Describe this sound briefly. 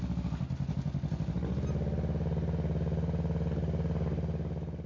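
Ninja 650 parallel-twin motorcycle engine in a homebuilt off-road kart running at low revs as the kart creeps up a trailer ramp.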